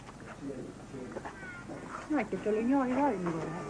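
An animal's drawn-out, wavering call about two and a half seconds in, over faint background voices.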